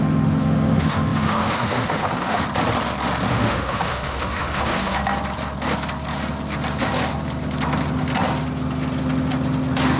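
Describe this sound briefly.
SEPPI M. Miniforst pick-up shredder on a tractor chopping olive pruning branches: a steady hum from the tractor and rotor under dense crackling and splintering of wood.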